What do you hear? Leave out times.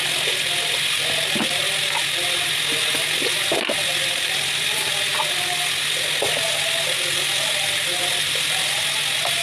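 A metal spatula knocking and scraping against a pan as papaya leaves are stir-fried, over a steady sizzle.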